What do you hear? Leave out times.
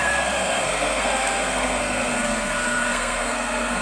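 Electric hand mixer running at speed, its beaters whipping eggs and sugar into a thick batter. The motor whine slowly sinks in pitch.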